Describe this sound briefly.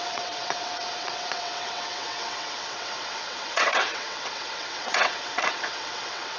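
Hammer blows on a hot railroad spike laid on a chain-wrapped section of rail used as an anvil.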